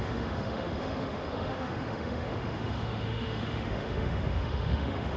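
Ahmedabad Metro train running with a steady low rumble and a faint hiss.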